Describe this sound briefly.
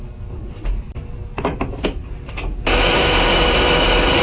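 A few light clicks of hand tool handling.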